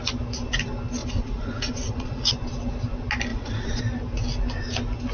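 A coated playing card being torn apart by hand: faint scattered ripping and crackling, with a few sharper ticks as the card stock gives.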